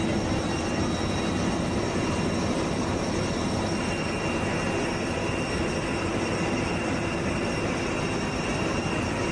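Aircraft jet turbine running steadily: an even rush of noise with a steady high whine over it.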